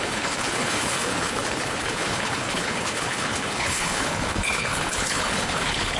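Coffee poured from a glass server into a stainless steel tumbler over a steady hiss, with a few light clinks about four and a half seconds in and a knock near the end.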